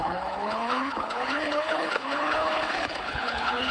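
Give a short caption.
Audi Sport Quattro rally car's turbocharged inline-five engine revving hard, its pitch climbing and dropping again and again through gear changes as it accelerates past.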